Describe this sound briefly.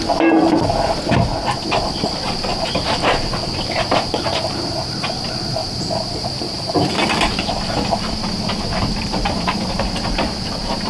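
Metal utensil clinking and scraping against a skillet as food is served onto plates.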